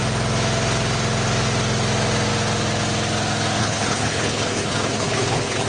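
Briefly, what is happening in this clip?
KD 600 mini rice milling machine running steadily under its engine: a constant engine hum with a broad hiss over it, as milled rice pours out of the chute.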